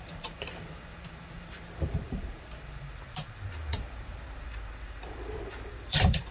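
Screwdriver working a small metal retaining clip on a Carter BBD carburetor's linkage, giving a few sharp clicks and scrapes. Near the end there is a louder clack as the clip comes loose and drops.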